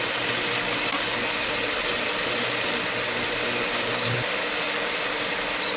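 Shrimp frying in oil in a pan, a steady sizzle, with one short click about a second in.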